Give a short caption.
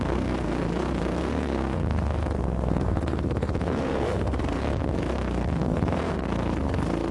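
Onboard sound of a 2007 Yamaha YZ450F's four-stroke single-cylinder engine, loud and continuous as the dirt bike is ridden through tight singletrack, the throttle rolling on and off.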